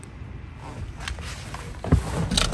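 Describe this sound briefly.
Handling noise from a handheld camera being moved about.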